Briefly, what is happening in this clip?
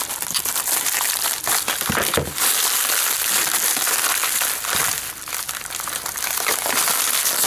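Plastic mailer bag and bubble wrap crinkling and rustling as they are cut open with a folding knife and unwrapped by hand, with a few sharp knocks along the way.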